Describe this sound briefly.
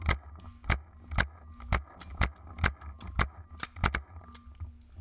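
Paintball markers firing.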